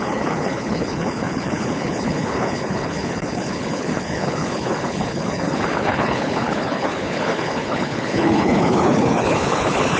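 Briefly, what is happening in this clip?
Jet engines on a carrier flight deck running with a steady rushing noise and a high whine.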